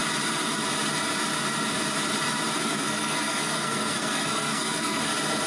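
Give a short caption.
FSD audio Standart 165 V 6.5-inch midrange car speaker playing a loud, steady hiss-like test noise for a sound-level measurement, which reads about 74 dB.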